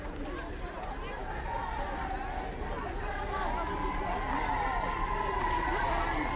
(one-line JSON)
{"title": "Urban Centre, Binga, Zimbabwe - Women's March to Freedom Square", "date": "2016-04-29 10:36:00", "description": "recordings from the first public celebration of International Women’s Day at Binga’s urban centre convened by the Ministry of Women Affairs Zimbabwe", "latitude": "-17.62", "longitude": "27.34", "altitude": "620", "timezone": "Africa/Harare"}